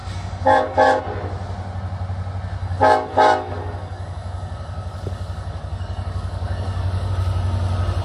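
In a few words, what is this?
diesel locomotive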